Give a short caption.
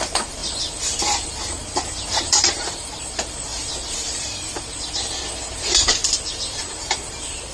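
Handling noise of a swing's ropes and metal hanging hardware being worked overhead: rustling and scattered light clicks.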